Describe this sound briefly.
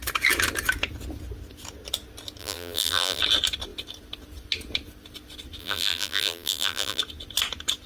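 Small flat-blade screwdriver scraping and ticking against the inside of a Hitachi CN16SA nibbler's steel punch guide, clearing out compacted grit and steel particles.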